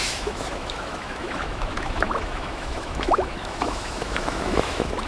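Small waves lapping and splashing against the bank and the platform legs, with wind rumbling on the microphone. A short hiss at the very start.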